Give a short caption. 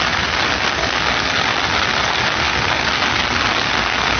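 Steady rain falling on the ground and surfaces around, a dense, even patter of many drops with no let-up.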